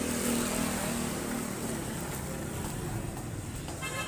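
Road traffic in a busy market street, with motor vehicle engines running. A vehicle horn starts sounding near the end.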